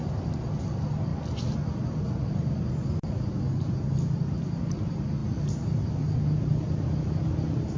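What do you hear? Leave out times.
Steady outdoor background noise, a continuous low rumble with a few faint ticks.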